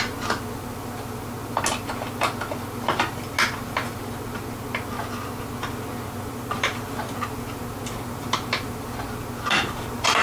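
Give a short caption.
Metal assembly hardware and wooden table parts clinking and knocking as they are handled and fitted by hand: scattered clicks.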